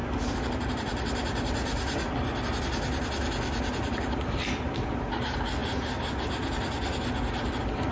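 Steady scratching of a drawing tool across sketchbook paper as strokes are laid down, over a low steady background hum.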